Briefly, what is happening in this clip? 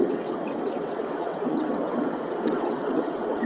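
Steady high-pitched drone of insects over the rush of a flowing river.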